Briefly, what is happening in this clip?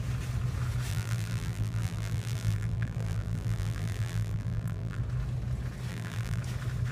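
Used gear oil dripping and trickling from the truck's rear differential into a drain pan, a soft irregular pattering and crackle over a steady low hum.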